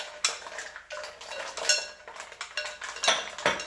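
Wooden spoon stirring mussels and shrimp in a clear glass Visions pot: irregular clicks and clatters of the hard mussel shells and spoon knocking against the glass.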